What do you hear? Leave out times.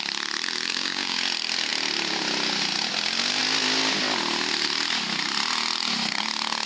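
Off-road buggy's engine revving up and down as it is driven hard on a dirt track, with tyres throwing dirt.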